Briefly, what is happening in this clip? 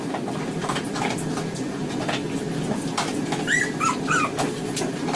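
Jackahuahua (Jack Russell–Chihuahua cross) puppies playing.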